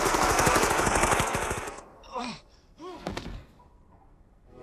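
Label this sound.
submachine gun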